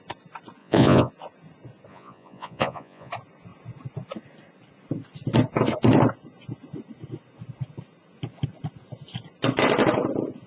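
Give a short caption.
Hands handling cardstock and paper pieces on a cutting mat.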